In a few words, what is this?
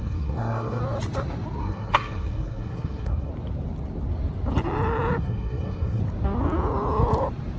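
chicken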